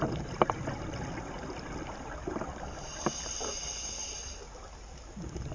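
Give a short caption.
Scuba diver breathing through a regulator underwater.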